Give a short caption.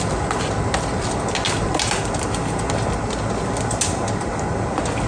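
Chicken stock boiling in a steel pot just after soaked rice is added: steady bubbling with irregular sharp pops.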